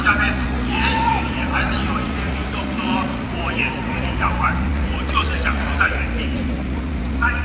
Ministry of the Interior, Taipei City - Nonviolent occupation
Nonviolent occupation, Zoom H4n+ Soundman OKM II